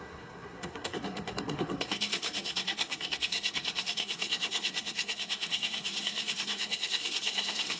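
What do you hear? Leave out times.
Bowl gouge cutting into a spinning juniper bowl blank on a wood lathe.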